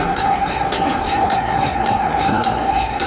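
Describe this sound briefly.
Bucket milking machine running.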